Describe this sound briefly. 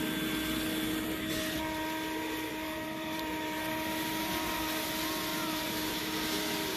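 Battery-powered leaf blower running steadily at one speed: a constant whine over rushing air.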